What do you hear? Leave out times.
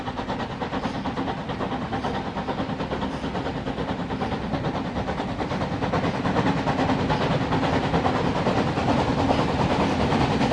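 Model railway train running along the track, heard from a camera riding on one of its wagons.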